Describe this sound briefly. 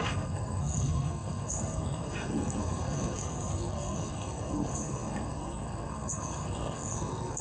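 Insects trilling steadily at a high pitch, with scattered small knocks and scrapes as soil and gravel around a newly set shrub are worked by hand.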